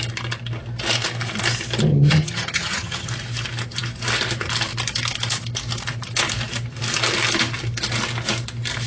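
Clear plastic packaging bag crinkling and rustling in irregular bursts as hands handle and pull at it.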